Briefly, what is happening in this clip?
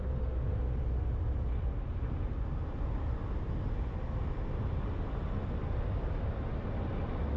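A car driving along a paved road: a steady engine hum over a low rumble of tyre and road noise.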